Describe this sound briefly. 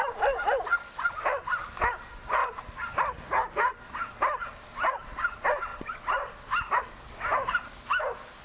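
Repeated dog barking.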